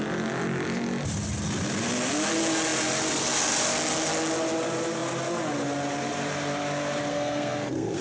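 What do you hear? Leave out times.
Drag-racing car engines revving and accelerating hard down the strip, heard in a string of short clips. The engine pitch climbs, levels off and climbs again as the cars change gear.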